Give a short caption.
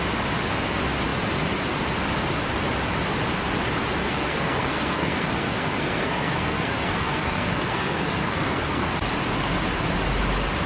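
River water flowing over rocks and stones: a steady, even rushing with no changes.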